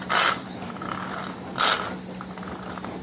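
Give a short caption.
Wired remote-control toy car's small electric motor and plastic gears whirring, with the wheels scraping on the floor.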